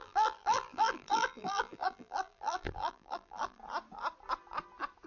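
A man laughing hard in a rapid, rhythmic 'ha-ha-ha', about four bursts a second, loudest at the start and gradually fading.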